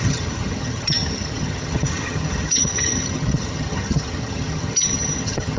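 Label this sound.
bird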